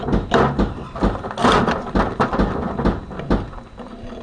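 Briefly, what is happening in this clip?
Bolt cutters biting into a refrigerant compressor's metal case, crunching and creaking as the jaws close, with a sharp crack each time a piece of the case snaps off; four cracks stand out as the loudest.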